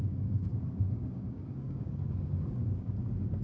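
Steady low rumble of a car being driven, heard from inside the cabin: engine and road noise with no sharp events.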